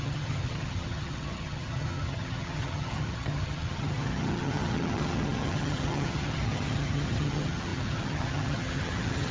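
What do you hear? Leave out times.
City street traffic on wet roads in heavy rain: a steady hiss over the low rumble of passing cars.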